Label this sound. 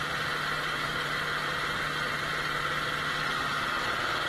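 air compressor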